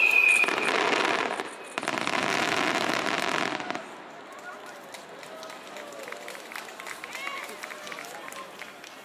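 Fireworks barrage finale: a high whistle that falls slightly and ends about half a second in, then loud, dense bursts and crackling for a few seconds. These die away by about three and a half seconds in to a much quieter spell of scattered crackles as the embers fall, with faint voices.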